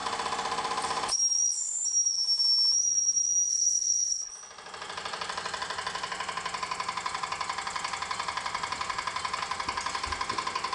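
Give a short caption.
Wilesco D6 toy steam engine running fast with no load, a steady rapid chuffing from its oscillating cylinder.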